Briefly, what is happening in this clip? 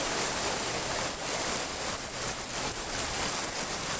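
River water rushing through shallow rapids and around tree roots.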